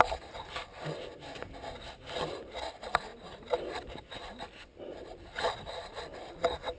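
Mountain bike rolling down a dirt trail, heard from a helmet camera: a rough, scraping noise of knobby tyres on loose dirt and leaf litter, with sharp knocks and rattles from the bike, one loud knock near the end.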